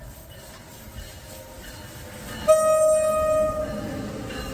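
NJ Transit ALP-46A electric locomotive 4640 sounding one short horn blast, about a second long, a little under two and a half seconds in, as it pulls alongside the platform. The rumble of the train rolling in grows as the locomotive passes.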